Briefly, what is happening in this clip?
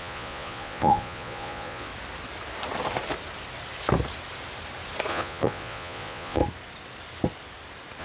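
Axe chopping and splitting a short log section: sharp single blows into the wood at irregular intervals, about a dozen in all.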